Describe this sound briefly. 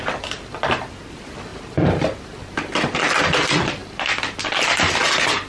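Makeup products and containers being rummaged through while searching for one.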